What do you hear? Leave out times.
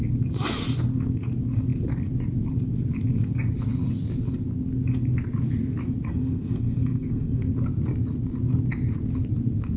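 A person biting into and chewing a mouthful of cheeseburger on a soft bun, quiet mouth sounds over a steady low hum.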